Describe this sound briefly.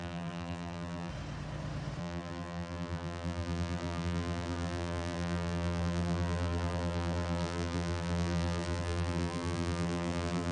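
Model trains running on a model railway layout.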